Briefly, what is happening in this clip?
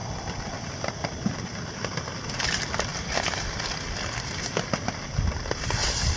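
Light rain dripping: scattered sharp ticks of drops landing on nearby surfaces over a steady hiss.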